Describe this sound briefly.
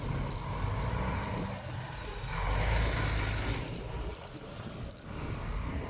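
Road noise of riding a motorcycle in traffic.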